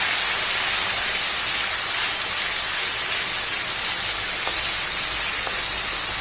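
Ground onion paste frying in hot oil in a kadhai: a loud, steady sizzling hiss as it is stirred with a wooden spatula.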